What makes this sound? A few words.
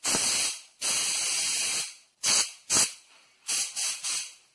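air hose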